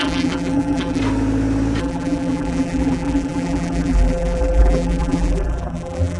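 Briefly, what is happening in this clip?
New Holland wheel loader's diesel engine working under load as its grapple bucket digs into a silage pile.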